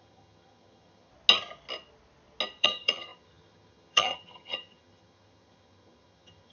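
A fork clinking against a plate about seven times, sharp short taps with a slight ring, some in quick pairs, as food is cut and picked up.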